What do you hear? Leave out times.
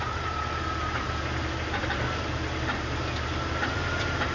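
2001 Jeep Cherokee XJ's 4.0-litre inline-six running with a steady rhythmic clunking knock: a rod knock, the connecting rods wiggling on the crankshaft, the sign of a dying engine.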